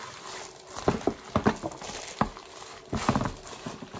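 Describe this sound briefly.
Gloved hands kneading and mixing a raw ground-meat meatloaf mixture in a dish, giving irregular slaps and knocks with a few heavier thumps.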